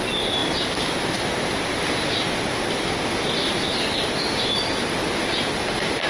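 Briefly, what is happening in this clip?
Steady hiss of background noise.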